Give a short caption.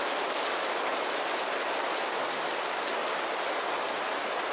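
Rain falling steadily: an even hiss of many drops that neither swells nor breaks.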